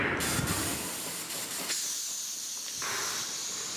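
A steady hiss. It is fuller and brighter in the first couple of seconds, then settles into a thinner high hiss.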